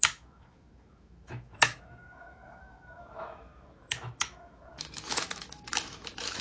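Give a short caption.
Hard plastic clicks from a mechanical keyboard being handled on a desk: a few single sharp clicks.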